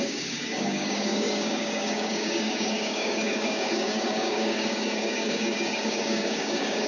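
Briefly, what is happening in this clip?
A few button clicks.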